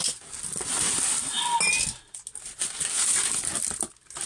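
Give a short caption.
Clear plastic film on a rolled diamond-painting canvas crinkling as the canvas is handled and spread out.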